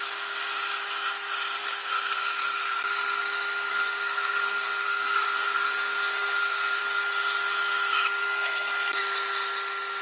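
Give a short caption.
Bench band saw running with a steady whine while its blade cuts curves through a pine board.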